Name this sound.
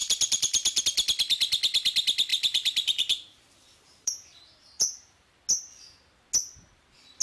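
lovebird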